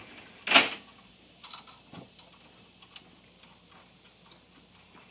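One sharp, loud knock about a second in, then scattered light clicks and taps from work on a tractor.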